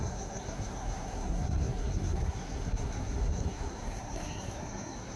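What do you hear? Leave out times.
A cricket chirping steadily at night in a fast, even rhythm of high pulses, over a low rumble of noise on the microphone.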